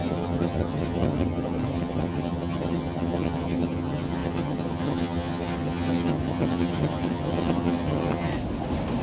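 Wooden carriage of a narrow-gauge heritage steam train running along the track: a steady rumble of wheels on rails with irregular clattering.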